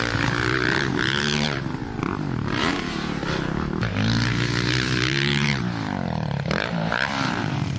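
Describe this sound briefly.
Motocross dirt bike engines revving hard and backing off again and again as they ride the track, the pitch rising and falling.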